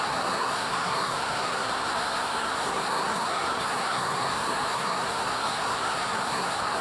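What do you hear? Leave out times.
Steady rushing of a mountain stream, an even hiss of water that does not change.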